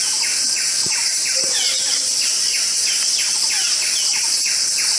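Tropical forest ambience: a steady high insect drone with short falling chirps repeating about two and a half times a second underneath it, and a couple of faint ticks about one and a half seconds in.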